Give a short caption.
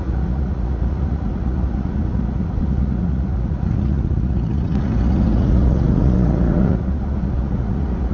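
Steady engine and road noise from a car being driven.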